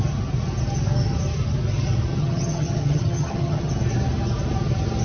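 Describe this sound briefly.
Outdoor ambience: many short, faint, high-pitched chirps scattered throughout over a steady low rumble.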